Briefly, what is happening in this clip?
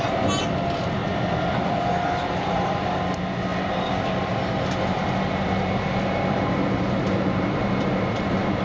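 Keihan limited express electric train running along the line, heard from inside the front cab: a steady rumble of wheels on rail with a low, even hum.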